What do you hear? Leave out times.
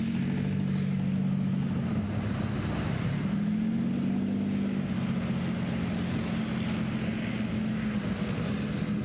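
Diesel engines of tracked armoured vehicles running under load, the engine note rising and falling again and again over a continuous rumble.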